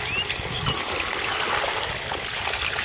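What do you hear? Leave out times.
Shallow water trickling and splashing around a bamboo basket and hands handling small fish, with many small wet clicks scattered throughout.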